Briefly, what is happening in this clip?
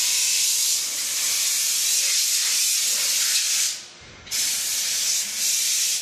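Loud hiss of a high-pressure jet in a steel blasting chamber, in two bursts.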